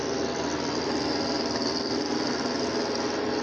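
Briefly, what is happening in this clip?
Engine and road noise heard inside a vehicle travelling at a steady speed, with an even, unchanging hum.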